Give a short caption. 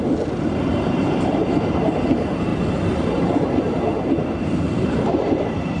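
Diesel-electric locomotive passing with a train of coal hopper wagons.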